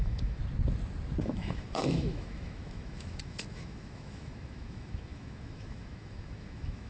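Cricket ball impacts in a batting net: two sharp knocks about half a second apart, the second louder with a short ringing tail, followed by a few faint clicks.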